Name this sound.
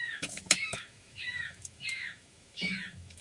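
animal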